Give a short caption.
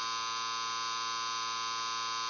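ARB high output air compressor running steadily, a constant buzzing drone at a fixed pitch, as it pumps air through a coiled hose into a flat tire.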